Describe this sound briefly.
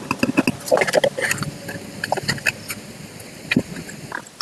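Ballpoint pen writing on paper in short bursts, a word at a time, with brief pauses and small clicks between them.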